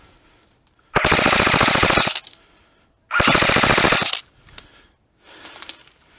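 Airsoft rifle firing two rapid full-auto bursts, each about a second long and about two seconds apart.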